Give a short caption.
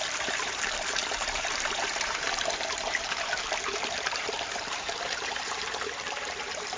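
Small rocky creek trickling over rocks.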